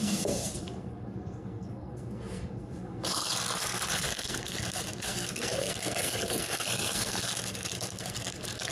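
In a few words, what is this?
aluminium foil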